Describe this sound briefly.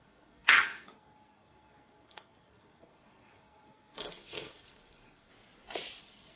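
Kitchen handling sounds at a portable gas stove.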